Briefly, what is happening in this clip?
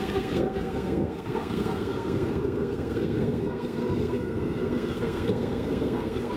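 Steady, loud roaring rumble of a flame jetting from a fire-breathing jack-o'-lantern, with faint steady tones above it.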